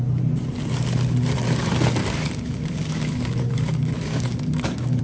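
Plastic bag of frozen dinner rolls crinkling and rustling as it is pulled off a freezer shelf and handled. The rustle is loudest from about half a second in to past two seconds, with another short crinkle near the end, over a steady low hum.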